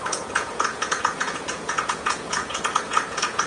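Crowd applauding, with individual hand claps standing out as sharp, irregular cracks several times a second.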